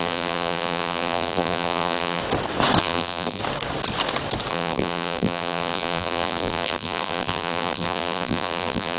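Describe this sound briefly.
Dead twigs and small branches snapping and cracking as they are cleared from under a fallen log.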